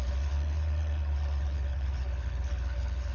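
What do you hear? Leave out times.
Off-road Jeep engine running at low revs, a steady low rumble heard from inside the vehicle as it waits on the trail.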